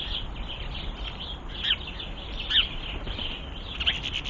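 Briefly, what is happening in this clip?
Small garden birds at a seed feeder chirping and twittering in a steady stream of short, quick calls.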